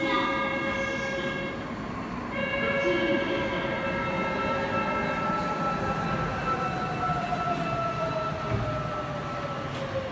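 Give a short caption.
Rubber-tyred Sapporo subway trains in an underground station.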